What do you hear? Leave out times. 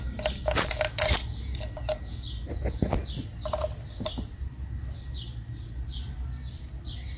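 Sharp plastic clicks and knocks as the wiring connector on a Bremi ignition coil is worked loose and unplugged.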